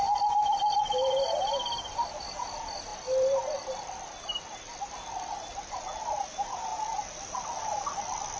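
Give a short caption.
Owl calls.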